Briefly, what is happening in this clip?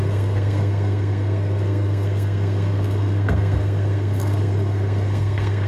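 Stand mixer with a wire whisk running at low speed through cake batter, with a few light clicks.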